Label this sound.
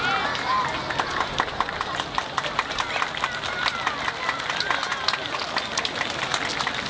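clapping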